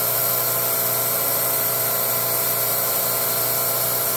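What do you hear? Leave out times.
1983 Hurco KM3 CNC mill cutting.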